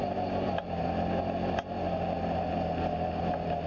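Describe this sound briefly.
Can-Am Outlander 650 XMR ATV's V-twin engine running under way, its pitch rising and falling with the throttle, with occasional sharp knocks.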